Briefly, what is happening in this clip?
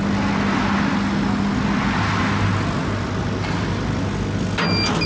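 CO2 laser engraving and cutting machine running a job: steady machine noise, with a motor hum that comes and goes as the laser head moves.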